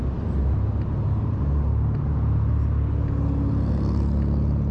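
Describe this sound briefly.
Motorcycle engine running at a steady cruising speed on the road, with continuous wind rush over the microphone.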